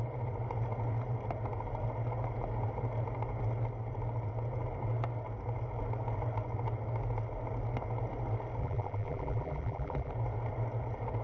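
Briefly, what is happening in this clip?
Wind rushing over a handlebar-mounted GoPro Hero 4's microphone on a moving bicycle: a loud, steady, deep rumble.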